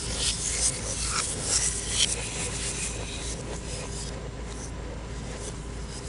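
Stylus drawing on a tablet screen: a run of short scratchy strokes in the first half, then lighter, steadier rubbing.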